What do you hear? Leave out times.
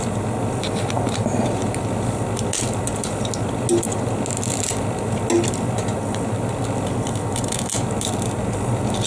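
Small pliers pulling the glued metal frame strip away from the edge of an iPhone 7 LCD assembly. The sound is scattered sharp clicks and snaps at irregular intervals as the frame cracks loose.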